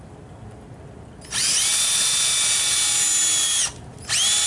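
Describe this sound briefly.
Cordless DeWalt drill driving a screw into a wooden table frame.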